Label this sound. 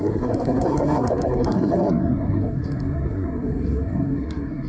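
ballpoint pen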